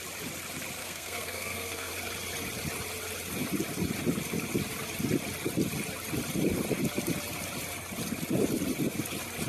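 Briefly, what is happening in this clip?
Natural-gas flame of a fountain burner fluttering in irregular low puffs over a steady rush of water running across the fountain's basin.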